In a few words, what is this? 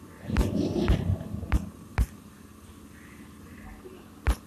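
screen taps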